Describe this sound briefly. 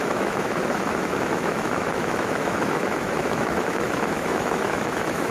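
Heavy rain falling steadily, pattering on banana leaves and on the umbrella overhead.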